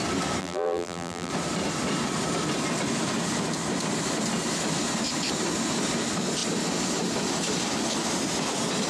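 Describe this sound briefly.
A lead set of CSX GE diesel locomotives (AC6000CW, CW44AC and CW40-8) running past close by, engines and wheels on the rails making a steady, loud noise.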